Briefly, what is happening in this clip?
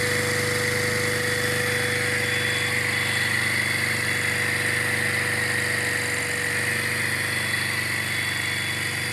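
Lego inline-two vacuum engine running steadily on suction as it drives a tractor with a very low gear ratio under a heavy pulling load. It gives a constant whine with a steady hum beneath it and a rattle of plastic parts.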